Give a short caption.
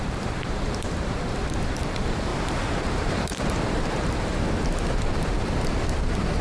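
Wood campfire of stacked logs crackling, with sharp pops scattered through, a few standing out louder, over a steady low rumbling noise.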